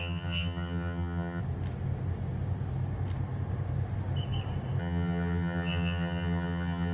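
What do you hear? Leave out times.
Low, steady hum of ship engines as the destroyer leaves the quay with a tug alongside.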